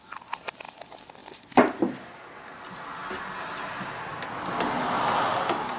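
Small plastic clicks and a couple of sharp knocks as a dye bottle is capped and handled, then water swishing and sloshing in a plastic bucket as red anodizing dye is stirred into the bath with an immersion heater wand, growing louder toward the end.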